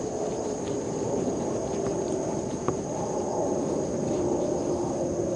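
Steady outdoor ambience: a continuous high-pitched insect trill over a low steady background rumble, with one faint click about two and a half seconds in.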